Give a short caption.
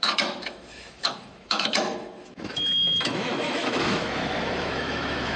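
Metal clinks and clicks of a wrench working a pipe fitting.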